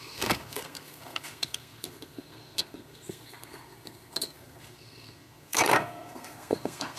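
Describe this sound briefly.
Metal hand tools and engine parts knocking, clattering and scraping on a workbench as bolts are worked out of a chainsaw engine's cylinder: a string of sharp separate knocks.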